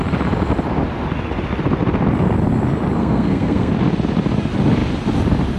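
Adventure motorcycle engine running steadily as the bike rides along a gravel road, with wind noise on the microphone.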